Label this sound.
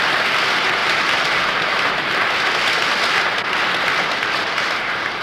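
audience applause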